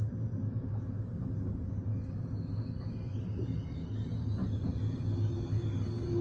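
Intercity Notte sleeper train running on the rails, a steady low rumble. Near the end a steady tone joins in and grows louder.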